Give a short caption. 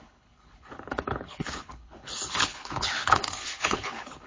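Large pages of a picture book being turned, paper rustling and flapping.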